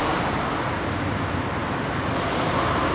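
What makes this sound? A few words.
road traffic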